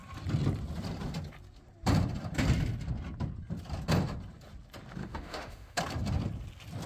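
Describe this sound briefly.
Hollow concrete blocks being unloaded and stacked: repeated knocks and scrapes of block against block.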